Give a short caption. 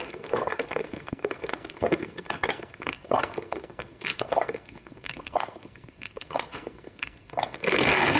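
Close-miked mouth sounds of chewing and swallowing the last bites of fried chicken.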